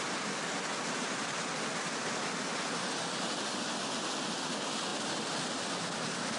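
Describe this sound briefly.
Swollen Meramec River floodwater rushing and churning over its banks in a steady whitewater rush.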